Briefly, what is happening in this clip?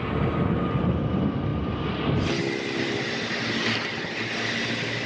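Motorcycle riding along a busy road: engine running under a dense rumble of road and wind noise.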